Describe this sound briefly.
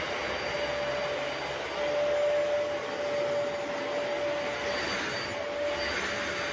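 Bissell ProHeat 2X Revolution upright carpet cleaner running as it is pushed back and forth over shag carpet. The motor holds a steady whine over the rushing noise of suction through the wet pile, swelling slightly with each stroke.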